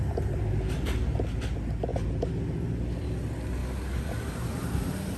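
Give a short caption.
Street traffic: a steady low rumble of car engines.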